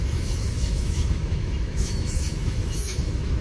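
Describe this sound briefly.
Loaded open coal wagons of a long freight train rolling steadily past on the track: a constant low rumble of wheels on rail, with thin, intermittent high-pitched wheel squeal.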